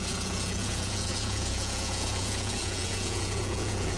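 Forklift engine running steadily with a low hum while it carries a loaded crate on its forks.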